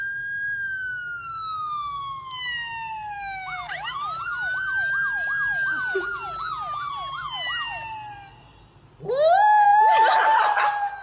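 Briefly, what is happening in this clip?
A siren wailing: a quick rise and a long slow fall.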